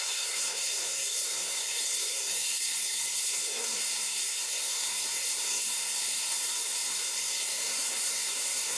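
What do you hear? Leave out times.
Specialist concrete drill cutting into reinforced concrete.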